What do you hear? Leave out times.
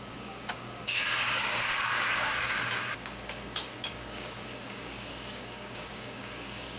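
Beaten egg frying in a hot oiled rectangular tamagoyaki pan over a gas flame.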